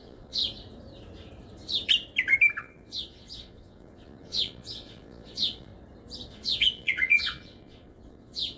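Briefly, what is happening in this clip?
Bulbul singing in the Baghdadi style.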